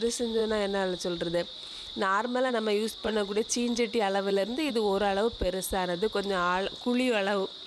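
A woman talking almost without pause, over a steady high-pitched chirring of crickets.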